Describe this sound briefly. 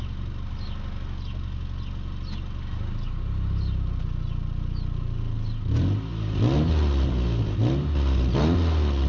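Subaru boxer engine running at the tailpipe with its exhaust pipe broken in two, idling with a few short blips of the throttle.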